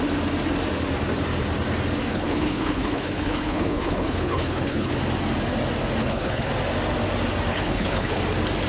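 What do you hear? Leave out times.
Thaco Forland truck's diesel engine running steadily under load as the truck crawls up a steep, rocky slope.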